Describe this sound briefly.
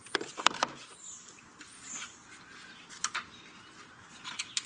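Scattered clicks and light knocks of hands handling plastic parts and hoses in a car's engine bay.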